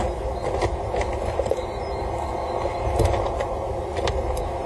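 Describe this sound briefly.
Peregrine falcon scratching at the gravel of its nest-box scrape, giving irregular small clicks and scrapes over a steady background hum and low rumble.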